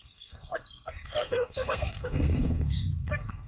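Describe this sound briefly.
A flock of rose-ringed parakeets giving short, sharp calls at scattered intervals.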